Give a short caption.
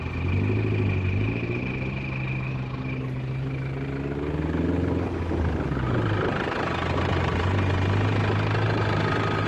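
Volkswagen LT 35's 2.8-litre turbodiesel engine running, heard from beneath the truck by the exhaust.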